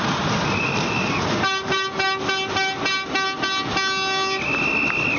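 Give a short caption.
A horn sounds in a rapid series of short blasts over street crowd noise, with a shrill whistle just before and just after. Two sharp bangs follow in quick succession.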